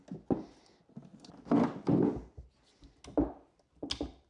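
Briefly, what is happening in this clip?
A battery management board glued to lithium iron phosphate cells being pulled free: the adhesive foam pad tears away in several short rips and rustles, with handling noise between them. The adhesive holds well and the board comes off only with effort.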